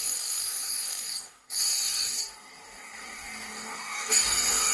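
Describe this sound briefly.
Markusson Sensomatic automatic chain sharpener grinding a Husqvarna 550 XP Mark II saw chain. The abrasive wheel makes a shrill, high-pitched grinding on each steel cutter tooth, in stretches with short pauses between as the machine moves to the next tooth.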